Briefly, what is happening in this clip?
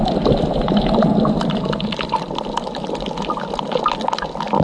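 Underwater ambience recorded through a camera's waterproof housing: muffled water noise with many small scattered clicks and crackles.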